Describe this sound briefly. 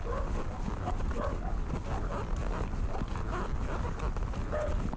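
An animal's short, high calls, repeated many times at uneven intervals, over a heavy low rumble.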